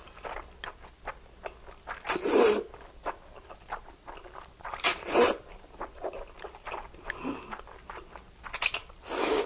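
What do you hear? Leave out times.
Close-miked slurping of chewy spicy cold noodles (jjol-bibimmyeon), with wet chewing and small mouth clicks in between.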